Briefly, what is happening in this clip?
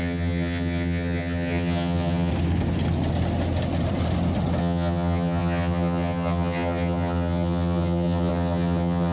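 Engine of a tracked rice combine harvester running steadily.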